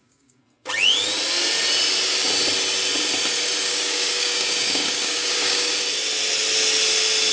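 Electric hand mixer switched on about half a second in, its motor whining up to speed and then running steadily at high speed as its beaters whip cream in a bowl.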